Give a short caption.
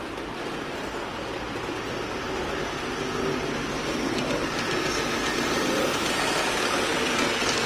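Model Empire Builder passenger train running past on layout track.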